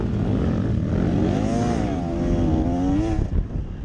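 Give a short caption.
A motor vehicle's engine running and revving up and down again and again, its pitch rising and falling, over a steady rushing noise.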